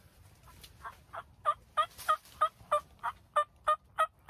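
A run of about a dozen loud turkey yelps, evenly spaced at about three a second, each note breaking from high to low, starting about a second in.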